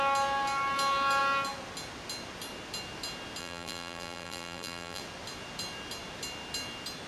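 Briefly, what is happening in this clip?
Approaching locomotive horn sounding a series of long blasts, a short one and a final, louder long blast, in the pattern of a grade-crossing warning. A steady, regular ticking runs underneath throughout.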